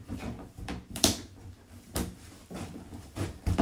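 Plastic cage panels knocking and clicking as they are pressed and handled to seat their pegs in the holes: several irregular sharp knocks, the sharpest a little over a second in.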